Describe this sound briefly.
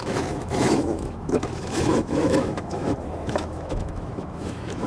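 Electrical wire being pulled through a tight gap in an RV service compartment, with irregular scraping and rubbing of the cable against the panels as it is handled.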